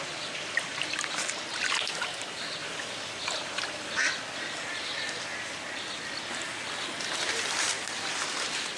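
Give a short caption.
Ducks quacking.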